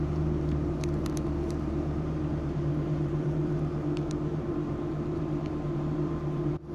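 Steady mechanical hum of a gondola lift station's drive machinery: a low drone held at one pitch, with a few faint clicks above it. It dips out briefly near the end.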